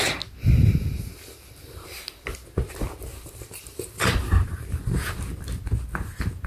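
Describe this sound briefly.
A small dog being played with by hand on a bed: its breath sounds mixed with rustling of the bedcover and scattered soft taps and clicks.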